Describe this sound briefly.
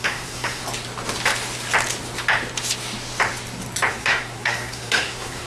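Chalk tapping and scraping on a blackboard as an equation is written out.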